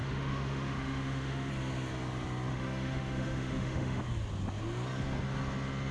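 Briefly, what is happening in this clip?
Motorboat engine running at a steady speed.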